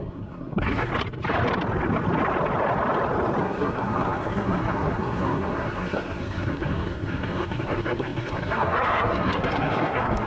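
Wind buffeting the microphone of a phone filming from a moving two-wheeler, mixed with road noise. It gets louder about half a second in.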